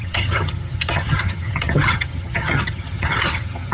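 Wooden spatula scraping and knocking against the bottom of a pan while stirring thick chili sauce, lifting the browned bits stuck to the bottom, in irregular scrapes and clicks. A steady low hum runs underneath.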